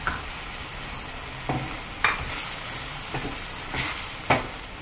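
Chicken and pineapple chunks sizzling steadily in a hot non-stick wok as they are stirred with a wooden spatula. Five sharp knocks and scrapes against the pan come in the second half, the loudest near the end.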